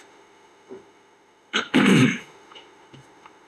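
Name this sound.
throat clearing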